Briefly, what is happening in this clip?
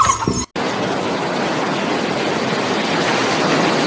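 Beagle puppies whimpering and whining in a string of short, high cries.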